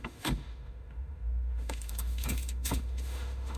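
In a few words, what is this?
car interior controls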